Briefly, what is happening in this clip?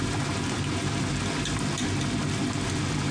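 A pot of soup at a rolling boil, with many small bubble pops and clicks over a steady low hum.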